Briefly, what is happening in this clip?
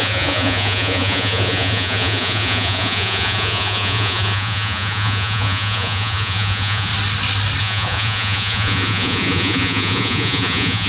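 Water running steadily from a tap into a sink.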